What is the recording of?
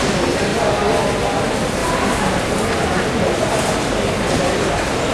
Medellin Metro Walla Calm AmbiX
Walla from a Medellin's metro station in a calm day AmbiX. Recorded with Zoom H3-VR.